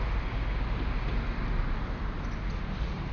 Jilin Rd., Taipei City - on the Road
walking on the road, Environmental sounds, Traffic Sound, Walking towards the north direction